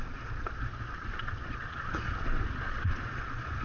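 Water washing along the hull of a 49er sailing skiff under way, with wind on the microphone and a few knocks from gear and crew moving on the deck, the heaviest a single thump about three seconds in.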